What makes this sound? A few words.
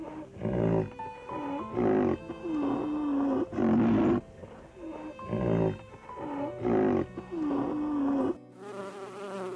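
animal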